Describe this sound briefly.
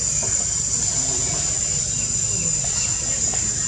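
Insects droning steadily at a high, unbroken pitch, with a low steady rumble underneath.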